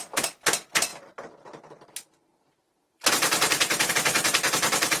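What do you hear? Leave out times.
VFC HK417 gas-blowback airsoft rifle, converted to high-pressure air with a Daytona Gun kit, firing. Scattered single shots come first.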